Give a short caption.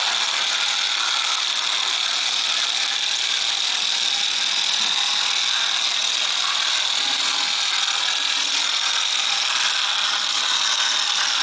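Vintage Rivarossi Edison model tram's small electric motor and gears running steadily with a high whine.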